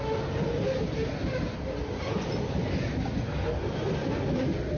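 Freight train of covered hopper wagons rolling past close by: a steady rumble of wheels on the rails, with intermittent squealing tones from the wheels.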